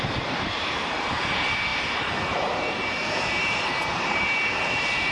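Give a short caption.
MD-80-series jetliner climbing out after takeoff, a steady jet roar.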